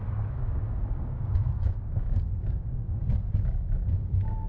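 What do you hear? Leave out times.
Wind buffeting a handlebar-mounted camera on a moving electric scooter, a heavy steady low rumble.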